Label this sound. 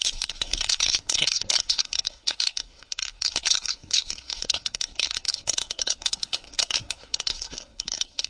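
dog collar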